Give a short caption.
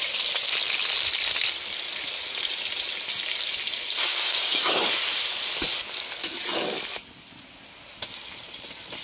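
Chicken pieces frying in hot mustard oil in a metal kadhai: a steady loud sizzle, with a few knocks and scrapes of the spatula in the pan.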